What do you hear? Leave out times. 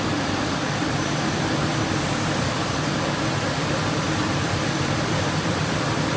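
Motimac S6 brush sander running: its motors and sanding brushes make a steady mechanical din, with a few thin steady tones over it.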